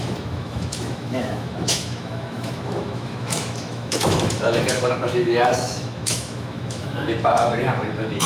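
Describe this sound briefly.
Mahjong tiles clicking and clacking irregularly as players draw and discard them on the table, with a few sharp louder clacks. Voices murmur in between.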